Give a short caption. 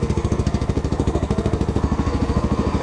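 Vehicle engine running steadily at a constant speed.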